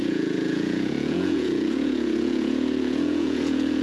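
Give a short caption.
KTM 500 EXC dirt bike's single-cylinder four-stroke engine running at low to moderate revs under way. Its pitch rises and falls with the throttle, easing off and picking up again several times.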